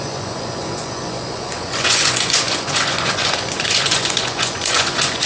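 Thin plastic freezer bag crinkling as it is handled, a quick run of crackles starting about two seconds in and stopping just before the end.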